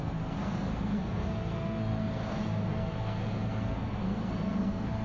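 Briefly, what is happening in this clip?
Small fishing boat running at speed across choppy water: a steady engine hum under the rush of water.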